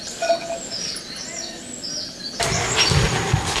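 Birds chirping softly over quiet outdoor ambience. About two and a half seconds in, a louder rushing background noise sets in with a few knocks.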